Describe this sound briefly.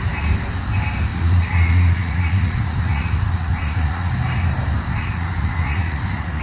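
Night insects calling.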